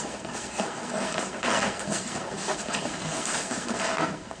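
Fingernails picking and scratching at the top seam of a cardboard shipping box: faint, scattered scratches and rustles.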